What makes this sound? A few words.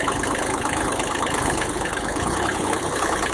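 tractor engine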